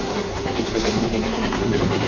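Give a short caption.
A train running on the rails.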